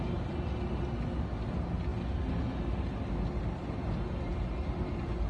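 Steady low rumble of a long metro escalator running, with a faint steady hum over it.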